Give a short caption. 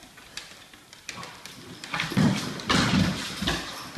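Dogs' paws running and scrabbling on a hard floor.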